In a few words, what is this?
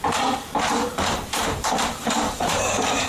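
footsteps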